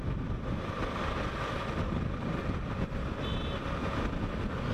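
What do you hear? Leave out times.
Riding noise from a Yamaha R15 V3's 155 cc single-cylinder engine, with tyre roar and wind buffeting on a helmet-mounted camera, in town traffic.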